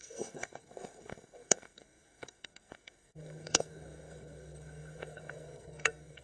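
Scattered small clicks and rustles, with one sharp click about one and a half seconds in. About three seconds in, a steady low hum starts and carries on, and two more sharp, loud clicks come about three and a half and five and a half seconds in.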